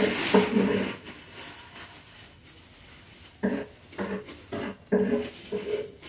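Short pitched vocal sounds in a rhythmic series, in two spells with a quiet gap between them.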